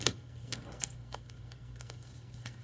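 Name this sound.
card pack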